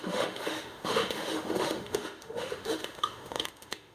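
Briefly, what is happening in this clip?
Metal ladle scraping and clinking against an aluminium cooking pot as a thick milky mixture is stirred, with a few sharp knocks of metal on metal.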